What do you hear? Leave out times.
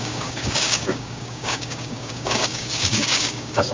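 Scattered small clicks, taps and rustles of hands handling a hard drive enclosure and its parts and wires.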